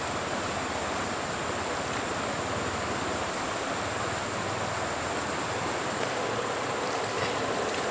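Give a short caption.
Steady rush of flowing river water.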